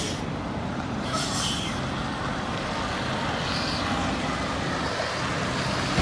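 Semi-truck's diesel engine rumbling steadily as the rig drives off, with a brief hiss about a second in.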